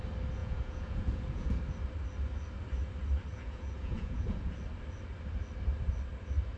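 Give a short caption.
A train running in the distance: a steady low rumble with a faint steady hum over it.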